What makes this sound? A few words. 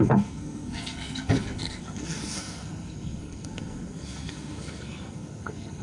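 knocks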